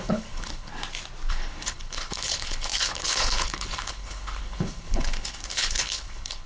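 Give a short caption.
Foil wrappers of Panini Prizm basketball card packs being torn open and crinkled by hand, with irregular crackling rustles throughout.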